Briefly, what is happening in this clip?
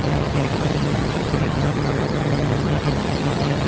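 Steady low wind rumble buffeting the microphone outdoors.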